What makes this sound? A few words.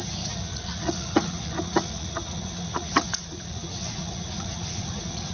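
insect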